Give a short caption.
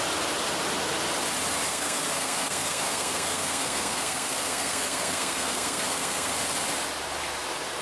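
Steady rush of wind and water from a Sea Ray Sundancer cruiser running at speed, with a low engine drone underneath.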